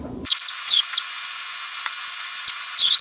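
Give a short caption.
Close-miked wet chewing and lip-smacking while eating a mouthful of peas and potato: irregular flurries of short squelchy clicks and smacks. The sound is thin, with no low end.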